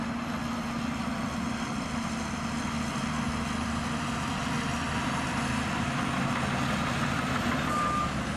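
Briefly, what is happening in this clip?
SHANTUI crawler bulldozer's diesel engine running steadily under load.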